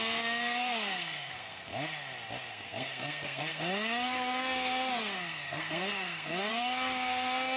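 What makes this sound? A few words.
chainsaw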